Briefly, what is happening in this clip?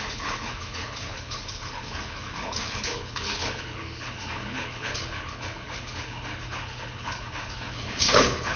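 American bulldog barking at animals on the television.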